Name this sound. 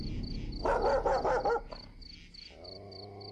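dog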